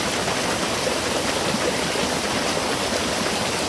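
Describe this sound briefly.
Mountain valley stream rushing steadily over rocks.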